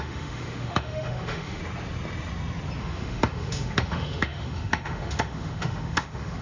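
Heavy butcher's cleaver chopping pieces of goat head on a wooden block: about a dozen sharp, irregularly spaced chops over a steady low hum.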